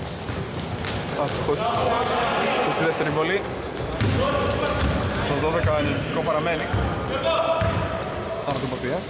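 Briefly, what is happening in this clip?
A basketball bouncing again and again on a hardwood court, each bounce echoing in a large gym, with voices talking over it.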